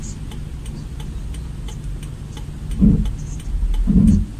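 Raindrops ticking on a car's windscreen and roof over the low hum of the idling car, with two dull thumps about three and four seconds in.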